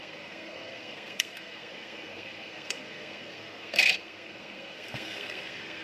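Light clicks and taps from hands handling a mobile phone's bare circuit board and plastic housing parts, a few single clicks spread through, with one louder short crackle about three and a half seconds in, over a steady background hiss.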